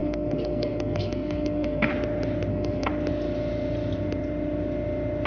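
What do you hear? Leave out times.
Electric screw-type oil press cold-pressing flax seed, running with a steady hum.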